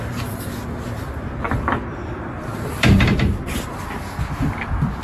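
Metal door or hatch on a locomotive's cab being handled: a few light knocks, then a loud clunk about three seconds in and another sharp knock near the end.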